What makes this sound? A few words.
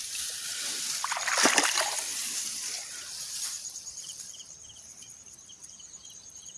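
wading footsteps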